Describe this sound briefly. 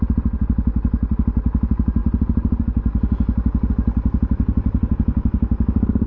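Supermoto motorcycle engine running at low revs as the bike rolls slowly, heard close from the rider's position.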